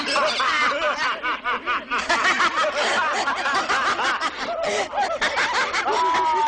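Many voices cackling with laughter at once in a dense, rapid chorus of 'ha-ha' bursts: the possessed cabin's laughing deer head and furnishings.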